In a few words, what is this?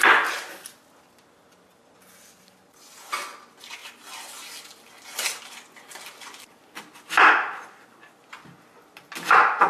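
knife chopping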